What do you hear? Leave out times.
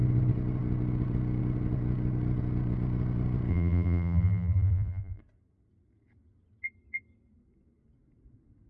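A motor vehicle's engine settles and runs steadily at idle.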